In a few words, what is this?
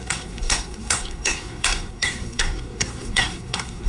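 spoon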